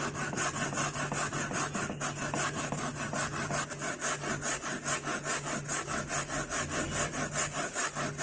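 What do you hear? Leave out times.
Mature coconut flesh being grated by hand on a wooden grater with metal teeth.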